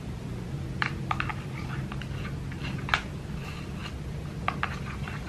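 Light handling sounds: a few soft clicks and taps with faint paper rustling as a book, papers and a plastic cup are handled, the sharpest tap about halfway through. A low steady hum of room tone underneath.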